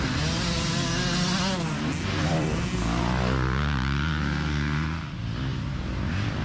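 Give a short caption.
Dirt bike engines revving hard, their pitch rising and falling with the throttle and gear changes, as several off-road motorcycles race up the trail and pass close by one after another.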